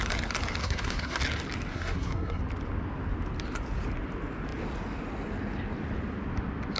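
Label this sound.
fishing reel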